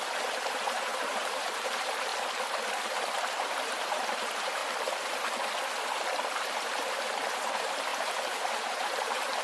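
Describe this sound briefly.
A creek rushing steadily over rocks, a constant wash of water with no breaks.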